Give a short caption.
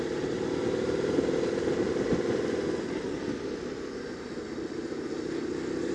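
BMW R850R's boxer twin engine under way in traffic.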